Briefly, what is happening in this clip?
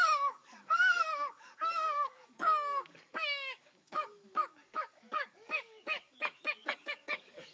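Squawking hen calls imitated for a white hen glove puppet.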